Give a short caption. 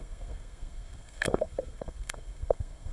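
Muffled underwater sound heard through a submerged GoPro housing: a low rumble with scattered sharp clicks and knocks.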